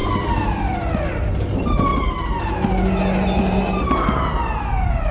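Siren-like tone gliding down in pitch, three times about two seconds apart, over a low steady hum.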